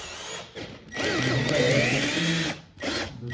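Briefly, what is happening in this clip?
Cordless drill with a twist bit boring into a wooden parquet floor, in several runs with the motor's pitch rising and falling under the trigger and the load.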